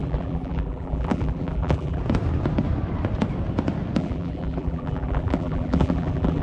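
Aerial fireworks shells bursting in a rapid, irregular run of bangs and crackles, several a second, over a steady low rumble.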